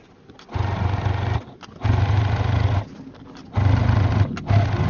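Juki TL2000Qi straight-stitch sewing machine stitching a seam through thick quilted layers in five short runs of about a second each, stopping and restarting between them.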